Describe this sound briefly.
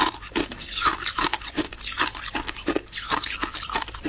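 Hard clear ice being chewed and crunched right at a clip-on microphone.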